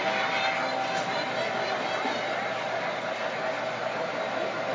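Steady background of a busy room: murmuring visitors mixed with the running of electric model trains on the layout.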